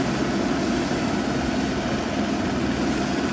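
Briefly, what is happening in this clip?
Helicopter running on the ground with its rotor turning, giving a steady, loud engine and rotor noise.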